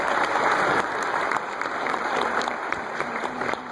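Audience applauding, dense at first and gradually thinning out.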